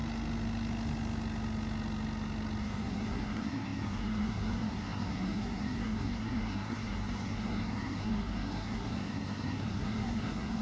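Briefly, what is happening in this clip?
Tractor-powered wheat thresher running steadily: the tractor's engine and the thresher's spinning drum make a continuous drone with a strong steady hum.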